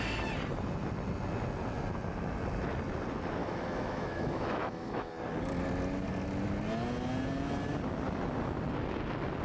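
Kawasaki dirt bike engine running hard at speed, with heavy wind rush on the helmet camera. About halfway through the engine drops off briefly, then its pitch climbs steadily as it accelerates again.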